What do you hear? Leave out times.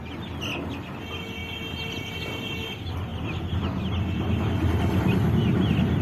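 A dense, continuous chorus of high peeping from a large brood of chicks about two weeks old, many birds calling at once, over a steady low rumble.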